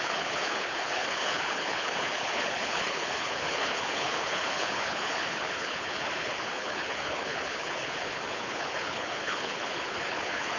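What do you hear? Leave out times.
Heavy rain pouring down in a steady, dense hiss.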